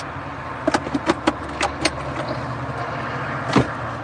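Several light clicks and taps, then one much louder knock a little before the end, over a steady low hum.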